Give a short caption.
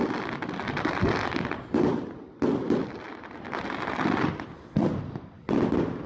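Aerial fireworks bursting overhead: a rapid, uneven series of loud bangs with crackling between them.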